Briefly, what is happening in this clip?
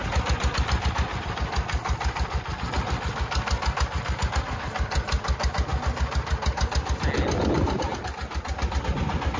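A công nông three-wheeled truck's single-cylinder diesel engine chugging in a rapid, even beat as the loaded truck drives over rough ground.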